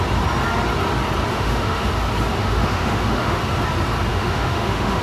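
Steady low rumble inside a Honolulu Skyline metro train car, with a faint steady whine above it.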